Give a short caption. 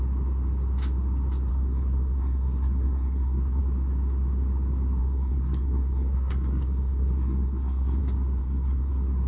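Steady low rumble and hum inside the cabin of a Boeing 737 MAX 8 on the ground, with its CFM LEAP-1B engines running at idle, plus a few faint ticks.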